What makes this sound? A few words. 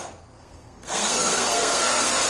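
RC car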